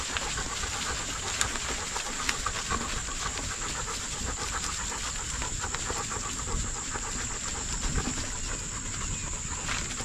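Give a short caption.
A dog panting hard, over a low rumble and a steady high-pitched hiss.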